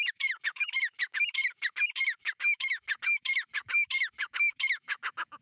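Grey francolin (teetar) calling: a fast run of loud, high repeated notes, about five a second, that stops shortly before the end.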